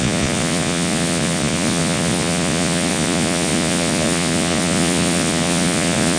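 Steady rushing of flowing water from a forest stream, an even hiss with no breaks.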